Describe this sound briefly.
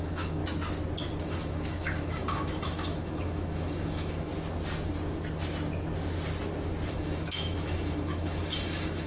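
Close-up eating sounds: scattered short wet smacks and clicks of chewing, with a few sharper clicks now and then, over a steady low hum.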